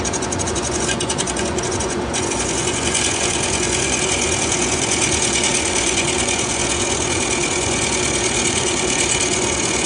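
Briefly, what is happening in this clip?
Wood lathe spinning a black walnut blank while a spindle roughing gouge cuts it round.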